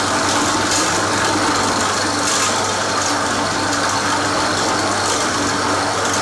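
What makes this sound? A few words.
bowl cutter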